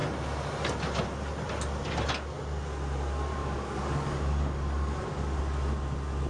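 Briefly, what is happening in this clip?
Cummins 8.3-litre six-cylinder diesel engine of a Ford LT8000 dump truck idling steadily with a deep drone.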